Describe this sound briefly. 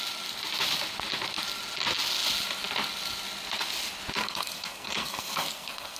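A DIY maggot-sifter prop jostling its filling.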